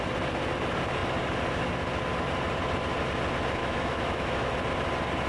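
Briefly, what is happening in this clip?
Steady engine-room machinery noise aboard a cargo ship: a loud, even drone with a few steady hum tones, unchanged throughout. The main diesel engine is stopped with its crankcase doors open, so the drone comes from the other running machinery.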